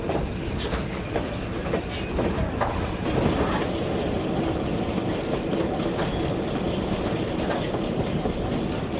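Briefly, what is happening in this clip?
Passenger train cars rolling along the track, heard from an open window of the moving car: a steady rumble of wheels on rail with scattered clicks from the running gear.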